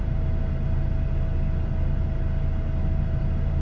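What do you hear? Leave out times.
Truck's diesel engine idling steadily, a constant low drone with a thin steady tone above it.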